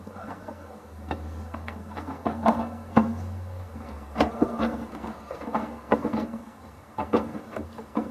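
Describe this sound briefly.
Irregular clicks, scrapes and small knocks of screwdriver work on metal as a rear-view mirror is screwed to the windshield frame.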